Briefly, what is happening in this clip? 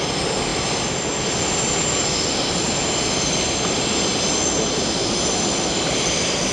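Elevated subway train passing on the steel viaduct overhead.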